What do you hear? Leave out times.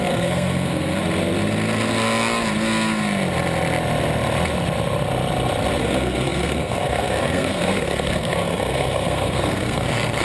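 Supermoto motorcycle engine heard on board, revving up through the gears and dropping back over and over as the bike accelerates out of corners and slows into the next, with a steady wind rush over the microphone.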